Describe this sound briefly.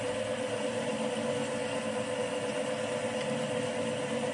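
Small benchtop mill running with a steady hum while a twist drill cuts a set-screw hole in a metal block.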